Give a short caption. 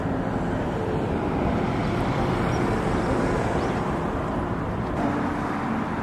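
Road traffic noise from cars passing on a street beside the sidewalk.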